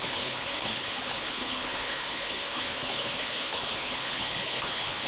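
Steady room hiss, like a fan or air conditioner running, with a few faint light clicks as a slim laptop hard drive is handled and set into its bay.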